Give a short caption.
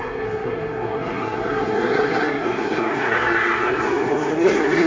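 Race car at a hill climb, its engine held at high revs and growing louder as it comes up the road.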